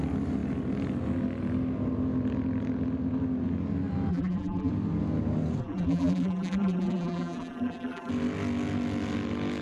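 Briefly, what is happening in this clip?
Several Citroën 2CV autocross cars racing, their air-cooled flat-twin engines running at high revs. The engine notes overlap and rise and fall in pitch with gear changes and lifts.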